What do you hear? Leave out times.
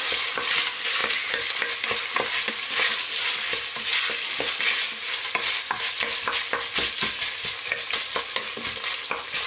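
Diced potato, onion and carrot with tomato and pepper paste sizzling in oil in a stainless steel pot over medium heat. A spoon stirs them, scraping and clicking against the pot again and again, as the paste is fried off.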